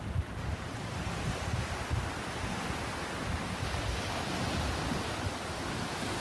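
Small waves breaking and washing up a sandy shore, the surf swelling about halfway through, with wind buffeting the microphone in low thumps.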